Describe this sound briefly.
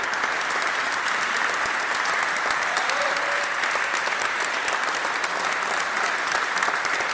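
Audience applauding, a steady, dense clapping of many hands that continues without a break.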